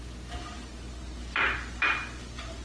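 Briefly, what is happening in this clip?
A spoon stirring a meat mixture in a pan on the stove: light clinks and scrapes against the pan, each with a short ring.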